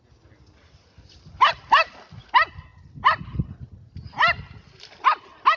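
A dog barking, about seven short, sharp barks at uneven intervals that start about one and a half seconds in.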